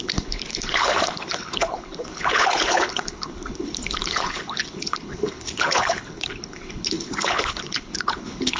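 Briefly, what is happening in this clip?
Kayak paddle strokes in calm water.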